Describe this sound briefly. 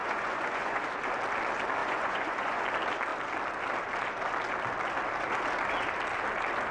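Congregation applauding.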